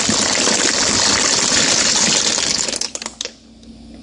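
Pot of water at a rolling boil with pasta cooking in it: a dense bubbling hiss. It drops away about three seconds in, after a few light clicks.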